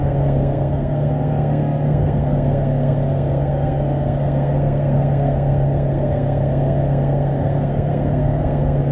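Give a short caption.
Yamaha Grizzly 600 ATV's single-cylinder four-stroke engine running steadily at trail-cruising speed, heard from the rider's seat, with a rough low rumble beneath it.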